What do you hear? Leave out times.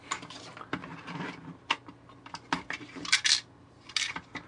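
Small hard-plastic clicks and knocks from the parts of a partly dismantled plastic toy cap pistol being handled and pressed at, scattered through.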